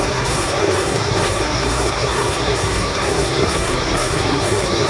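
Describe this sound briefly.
Fiber laser marking machine engraving a photo into stainless steel.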